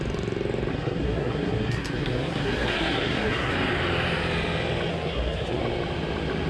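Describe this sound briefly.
Motorcycle engine running at road speed, heard along with wind and tyre noise.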